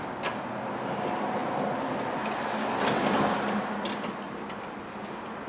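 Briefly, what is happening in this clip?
Light metallic clicks and clinks of a brake caliper mounting bracket and pad being worked into place over the rotor, scattered irregularly, over a steady low hum.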